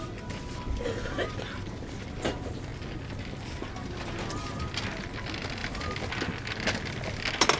Ottignies-Louvain-la-Neuve, Belgique - In the supermarket
Quietly walking in the supermarket on a saturday afternoon. Japanese or chinese people prepairing sushis ans clients buying bottles.
3 December, 14:40